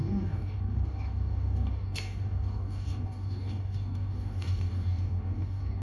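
Close-miked chewing of a mouthful of papaya salad and grilled pork, with a sharp click about two seconds in.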